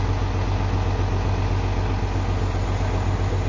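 Heavy vehicle's engine idling steadily, a low even rumble with no change in pitch.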